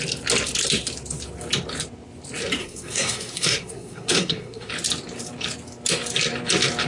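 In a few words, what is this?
lathe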